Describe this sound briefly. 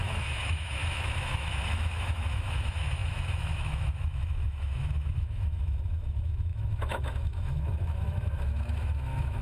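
Honda Civic Type R rally car's four-cylinder engine running hard at speed on a gravel stage, with wind and tyre-on-gravel noise.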